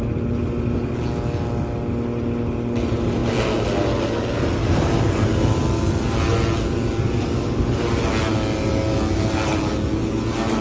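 Small petrol engine driving a forage chopper, running steadily under load as dry stalks are fed in and chopped.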